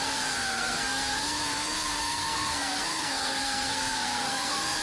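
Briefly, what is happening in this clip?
GEPRC cinewhoop FPV drone's motors and propellers buzzing, picked up close by the onboard camera.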